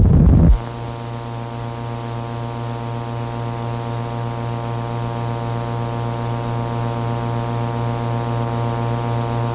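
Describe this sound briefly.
A click and a short, loud burst of low, rough noise.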